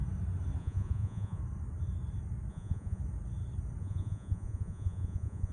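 A cricket chirping steadily, short high chirps about twice a second, over a faint low rumble.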